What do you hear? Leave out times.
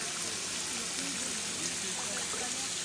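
Steady rushing and splashing of water at a koi pond, with the koi churning the surface and a small waterfall running. Indistinct voices are faint in the background.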